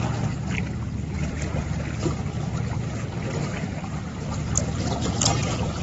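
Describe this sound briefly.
Small waves lapping and splashing against shoreline rocks in irregular washes, over a low steady rumble.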